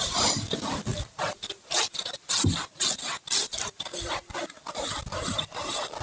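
Small hand brush scrubbing a soapy rubber camper roof in quick, irregular back-and-forth strokes, with one dull knock about two and a half seconds in.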